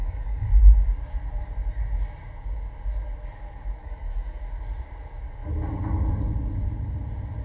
Klaipėda, Lithuania, pier's metallic
contact microphones upon a metallic construction on a pier
5 May 2016, 17:35